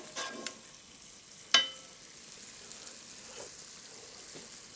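Cream sauce for Bœuf Stroganoff simmering with a faint sizzle in a frying pan on a gas hob. A metal spoon clinks once, with a short ring, nearly two seconds in.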